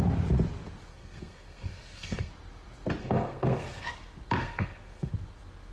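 Pieces of wood being handled, making a series of irregular wooden knocks and clunks, some in quick pairs, about a dozen in all.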